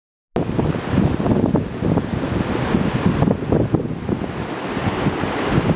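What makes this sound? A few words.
wind noise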